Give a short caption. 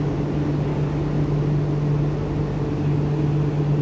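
MTR Kwun Tong Line Q-Train standing at a station: a steady hum of its on-board equipment, with two constant low tones over a soft rushing noise.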